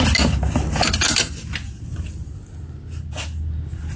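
Metal hand tools and a bolt clinking and clicking: a quick run of sharp metallic clicks in the first second and a half, and one more click near the end.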